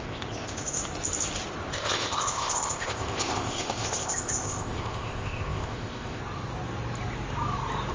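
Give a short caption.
Outdoor ground ambience.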